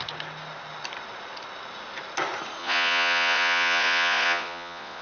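A click as the ignition of a 2014 Harley-Davidson Softail Slim is switched on, then a steady electric buzz for under two seconds: the fuel pump priming the fuel-injection system.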